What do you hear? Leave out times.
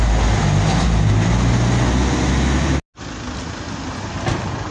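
Road traffic: a motor vehicle's engine and tyre noise swells as it passes.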